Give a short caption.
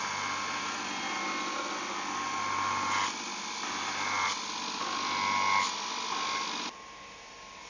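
Bench belt linisher sanding the plastic of a car airbox, flattening the plastic weld seam and swarf around a hole-sawn opening.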